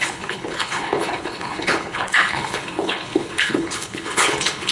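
Close-up mouth sounds of someone chewing a mouthful of paella rice: irregular wet clicks and smacks. A spoon scrapes and taps on a plate as more rice is scooped.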